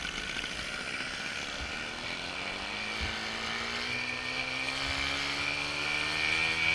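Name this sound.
moped engine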